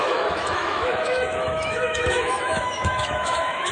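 Court sound of a televised basketball game: a ball bouncing on the hardwood floor amid the hum of the arena crowd, with a few short squeaky tones, like shoes on the court, through the middle.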